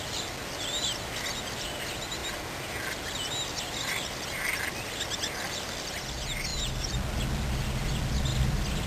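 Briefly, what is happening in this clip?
Marsh ambience with many birds chirping and calling in short high notes.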